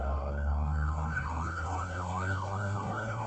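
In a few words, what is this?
siren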